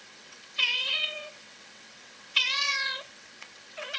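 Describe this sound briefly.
A cat meowing while it licks a treat from a squeeze tube.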